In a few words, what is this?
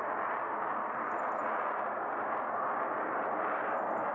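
aircraft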